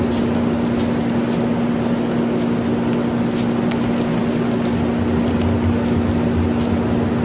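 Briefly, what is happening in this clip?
Soft squishing and faint patting of oiled hands rolling and shaping a soft dough ball, over a steady low hum.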